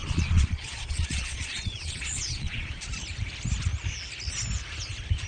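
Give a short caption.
A large flock of common starlings perched together, chattering in a dense, continuous chorus of many overlapping whistles, squeaks and sliding rising and falling notes. A low rumble runs underneath.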